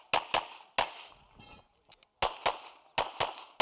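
Semi-automatic pistol firing quick pairs of shots, about nine in all, the two shots of each pair a fraction of a second apart. There is a longer pause between pairs in the middle.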